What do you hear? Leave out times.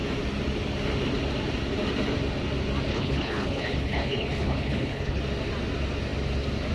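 Steady mechanical hum of sugar-factory cane-handling machinery.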